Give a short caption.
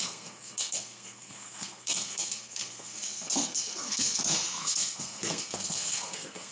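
A German Shepherd and a Doberman play-wrestling on a hardwood floor: a dense, irregular run of claw clicks and scuffles, mixed with the dogs' own vocal sounds.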